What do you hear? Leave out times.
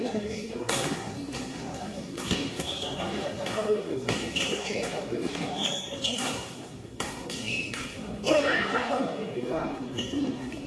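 Badminton rally.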